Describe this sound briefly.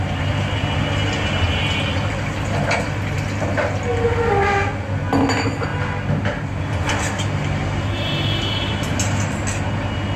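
A metal spoon scraping and clinking against an aluminium pot while stirring a fish curry, in scattered short knocks over a steady low hum.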